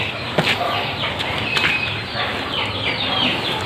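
Many birds chirping at once: a busy, overlapping run of short, falling chirps. Sharp clicks come about half a second and just under two seconds in.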